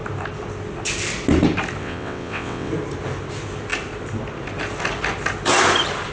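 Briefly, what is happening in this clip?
Knocks and clatter of an electric skateboard's hub motor and metal truck parts being handled and fitted together.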